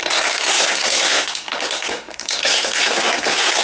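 Clear plastic blister packaging crinkling and crackling as it is handled. The sound is near-continuous, with a brief lull just after the halfway point.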